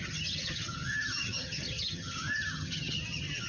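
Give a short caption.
Birds calling.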